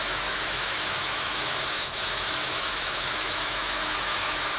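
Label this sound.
spray gun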